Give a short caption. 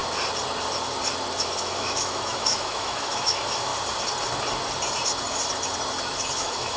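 Steady road and engine noise from inside a moving car, picked up by its dashcam, with a light intermittent rattle in the high end.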